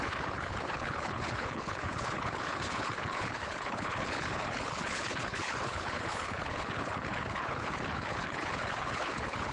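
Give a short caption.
Steady running noise of a moving passenger train, heard from an open coach doorway: wheels rolling on the rails and air rushing past.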